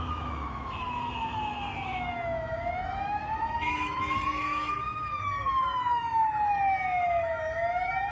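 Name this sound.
siren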